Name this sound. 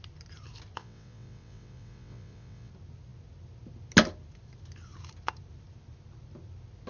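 desoldering pump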